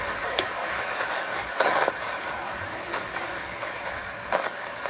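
CB radio receiver hissing with open-channel static, with a few faint crackles and brief garbled bits of distant signal breaking through.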